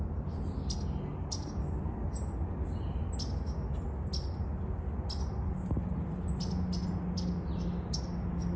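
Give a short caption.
Small songbirds chirping: many short, high, quick notes all through, over a steady low hum. Three sharp clicks stand out.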